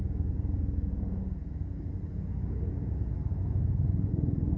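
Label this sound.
rumble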